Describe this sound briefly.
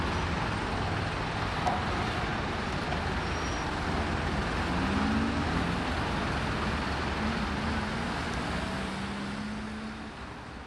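Heavy truck engine running steadily as it tows a loaded low-loader trailer past, over general street traffic noise.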